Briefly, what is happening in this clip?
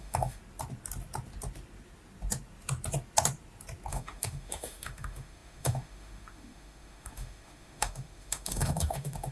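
Computer keyboard typing in irregular bursts of key clicks with short pauses.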